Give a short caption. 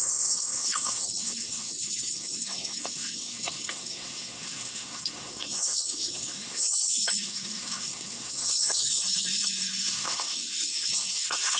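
Sliced onions hitting hot oil in an iron wok set up a loud sizzle that starts suddenly. It keeps sizzling, with flares and scattered clicks and scrapes of a metal spatula stirring in the pan.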